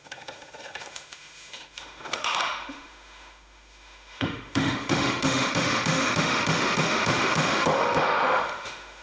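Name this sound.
hammer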